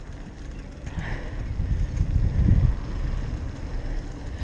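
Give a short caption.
Mountain bike being ridden hard over rough urban ground and paving: tyres rolling and the bike rattling, with wind on a helmet-mounted microphone.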